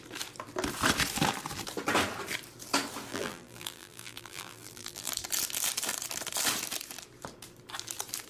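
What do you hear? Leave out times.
Foil trading-card pack wrappers (Panini Select basketball hobby packs) being torn open and crinkled by hand, in uneven bursts of crinkling and tearing.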